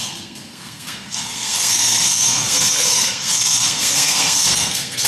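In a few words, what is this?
rustling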